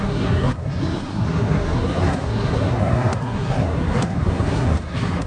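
Steady low background rumble, like road traffic, with no speech over it.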